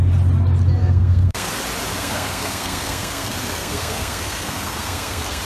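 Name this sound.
hum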